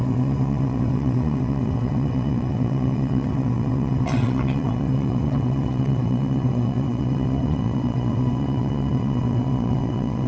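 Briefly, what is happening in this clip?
Steady cabin drone of an Embraer ERJ-145XR's rear-mounted Rolls-Royce AE 3007 turbofans, heard inside the passenger cabin.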